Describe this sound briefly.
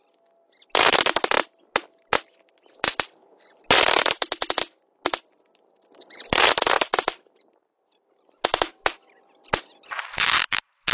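Several rifles fired at once by a line of shooters.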